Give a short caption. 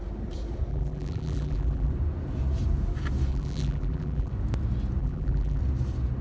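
Car engine and tyre noise heard from inside the cabin while driving through a concrete parking ramp: a steady low hum.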